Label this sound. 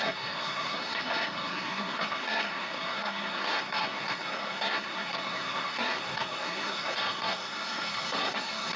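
radio static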